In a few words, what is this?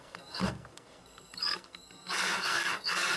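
cordless drill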